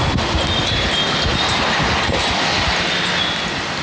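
Outdoor ambience: wind rumbling on the microphone, with scattered faint, high tinkling tones at uneven intervals.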